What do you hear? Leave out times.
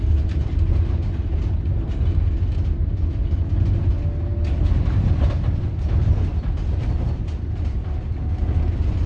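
Inside a Scania K280UB city bus on the move: the five-cylinder diesel's steady low rumble, with whining tones from the engine and ZF Ecomat automatic gearbox that slowly rise and fall as the bus speeds up and slows. Frequent small rattles come from the body and seats.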